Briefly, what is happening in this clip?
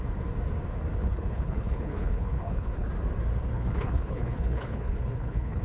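Steady low rumble and hum of a large store's indoor ambience, with faint voices in the background and a few small clicks.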